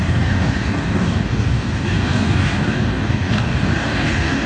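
Freight train cars rolling past close by: a steady, loud rumble of steel wheels on the rails, with a few sharp clicks.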